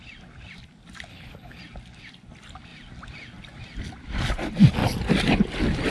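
Water splashing and sloshing up close, starting about four seconds in and going on irregularly, after a quieter stretch with only faint ticks.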